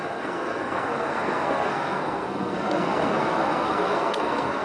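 Steady outdoor rushing noise, like wind or lapping water, swelling toward the middle and easing near the end, with a few faint high ticks.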